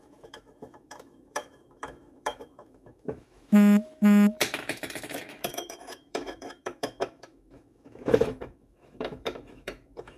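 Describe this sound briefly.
Hands and a screwdriver working on a computer monitor's mounting screws and plastic casing, with many scattered clicks and knocks.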